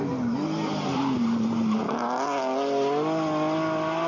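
Rally car engines running hard. The first car's revs dip and rise; then, about two seconds in, another car accelerates away with a steadily rising engine note.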